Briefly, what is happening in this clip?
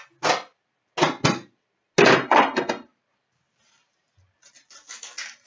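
Handling of trading card packs and their metal tin.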